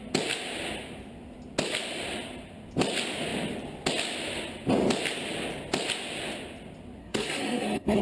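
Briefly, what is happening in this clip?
.22 rifle firing in an indoor range.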